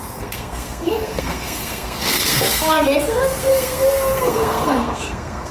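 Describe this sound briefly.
Small plastic doll accessories handled by hand.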